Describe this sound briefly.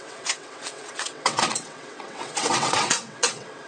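Metal tongs clicking and scraping against a frying pan as linguine is tossed through a cream sauce.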